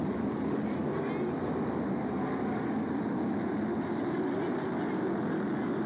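A pack of BriSCA F1 stock cars' V8 engines at full throttle as the field accelerates away from the green-flag start: a loud, steady, unbroken din of many engines.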